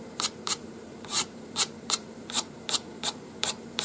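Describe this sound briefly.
Pastel pencil flicking short strokes across paper to lay in single hairs.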